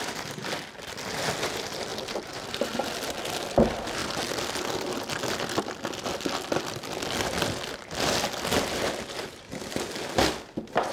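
Clear plastic wrapping crinkling and rustling as it is cut and pulled off a hard plastic carrying case, with a single thump about three and a half seconds in.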